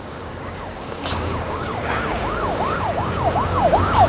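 Ambulance siren in a fast rising-and-falling yelp, about three sweeps a second, growing louder as it approaches.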